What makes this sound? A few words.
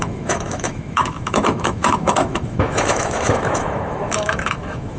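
rifle cartridges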